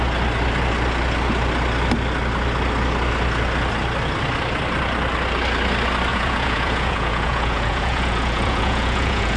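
A tandem dump truck's turbocharged diesel engine idling steadily, with an even low hum.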